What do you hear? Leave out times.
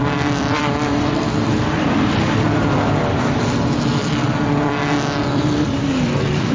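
Formula One racing car engines running at high revs.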